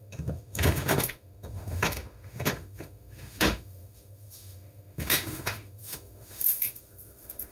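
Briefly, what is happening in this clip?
Irregular clicks, knocks and rubbing from a hand-worked 3D-printed plastic flap linkage as the lever pushes the rod and the Fowler flap swings down and back up.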